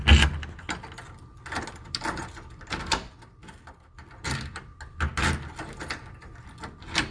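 Keys jangling on a ring and a new polished-brass Ace Hardware deadbolt being worked with its key: a string of sharp metallic clicks and rattles as the bolt is thrown out and drawn back, operating smoothly.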